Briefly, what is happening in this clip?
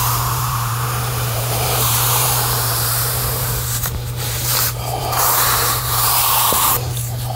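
Steel finishing trowel sliding and scraping over wet urethane cement screed, smoothing it in a series of strokes that swell and fade.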